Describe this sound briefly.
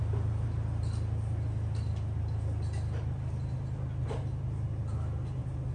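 A steady low mechanical drone, like a running engine or motor, with light clicks and knocks scattered through it.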